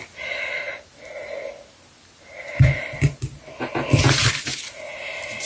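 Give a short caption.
Clear acrylic stamp block being handled and pressed onto paper on a tabletop.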